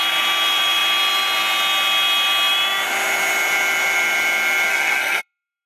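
CNC router spindle running and cutting through wood: a steady high whine with rushing noise, its tones shifting slightly about two and a half seconds in. It cuts off suddenly.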